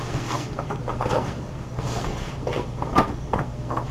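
Plastic protective film of a diamond painting canvas crinkling faintly as it is lifted back and handled, in a string of short crackles with one sharper click about three seconds in.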